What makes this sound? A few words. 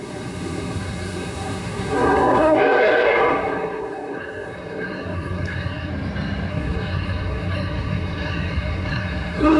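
train horn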